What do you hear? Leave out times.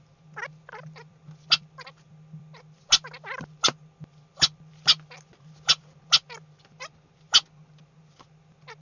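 A sound-designed film soundtrack.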